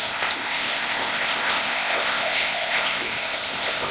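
Chopped vegetables and freshly added tomato, chilli and soy sauces sizzling in hot oil in a kadai, stirred with a wooden spatula that scrapes the pan several times.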